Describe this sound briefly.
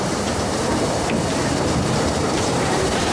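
A 2 ft narrow-gauge steam train running, heard from an open-sided carriage: a steady rumble and clatter of the carriage wheels on the rails with irregular clicks and knocks, and the hiss of the steam locomotive working ahead.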